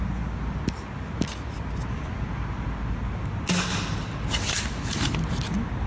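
Nerf blaster with a muzzle brake firing short foam darts: sharp pops, the loudest about three and a half seconds in, with two more shortly after and another near the end, and a few softer clicks in between.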